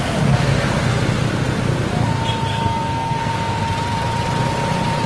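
Motorcycle running on the road, a steady low engine rumble with wind and road noise. A thin steady high tone joins about two seconds in and holds on.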